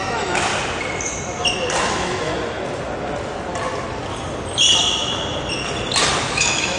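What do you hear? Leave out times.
Court shoes squeaking and feet landing on a wooden sports-hall floor in quick, irregular bursts of badminton footwork, echoing in the large hall.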